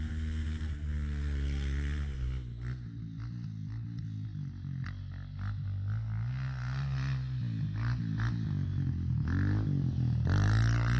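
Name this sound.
dirt bike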